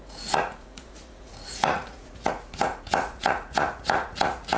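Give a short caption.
Chef's knife cutting cucumber on a wooden cutting board.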